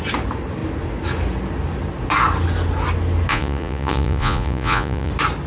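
A metal spatula stirring thick, nearly cooked wheat rava upma in a kadai, with irregular short scrapes and knocks against the pan over a steady low hum. The upma is mixed every half minute so it does not burn.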